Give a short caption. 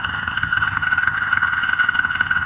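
Waterslager canary singing.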